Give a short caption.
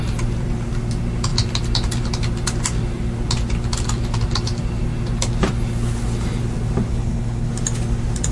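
Typing on a computer keyboard: irregular bursts of light key clicks over a steady low electrical hum.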